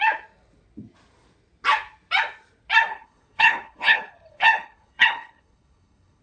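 Small puppy barking: eight short, high-pitched yaps, one right at the start, then after a pause seven more in a quick run, about two a second.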